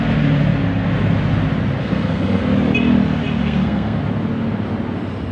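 Honda TMX 125 Alpha's single-cylinder four-stroke engine running at idle during a tune-up, its speed wavering slightly and easing off a little near the end. A brief light metallic clink comes about three seconds in.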